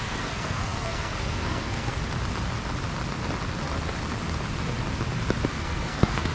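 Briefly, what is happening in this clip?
Steady rain falling on a wet paved street, an even hiss.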